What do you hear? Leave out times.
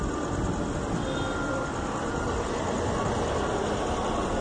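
Bombardier Challenger business jet passing over at altitude.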